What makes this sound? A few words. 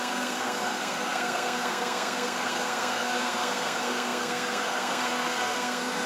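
blender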